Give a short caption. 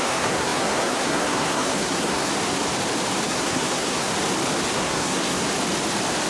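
Steady rush of water from a mountain stream tumbling over a waterfall and rapids, an even hiss with no breaks.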